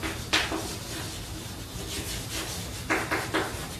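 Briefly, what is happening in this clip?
Chalk writing on a blackboard: short scratching strokes and taps in small clusters, with pauses between them.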